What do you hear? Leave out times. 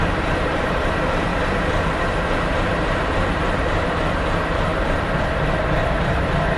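Backhoe loader's engine running steadily while its hydraulics work the front loader arm.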